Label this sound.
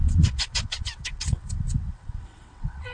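cat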